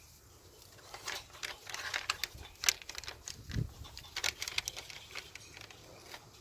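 Pink butcher paper wrapped around a pork butt crinkling and rustling under gloved hands, pressed and tucked on the grill grate. It comes as a quick run of crackles and light clicks starting about a second in, with one more near the end.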